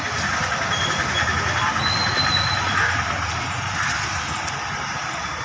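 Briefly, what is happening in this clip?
Motorcycle engines running as bikes ride slowly through shallow floodwater close by, over a steady low rumble.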